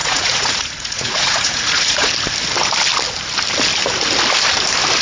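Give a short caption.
Rain falls and spatters on shallow floodwater.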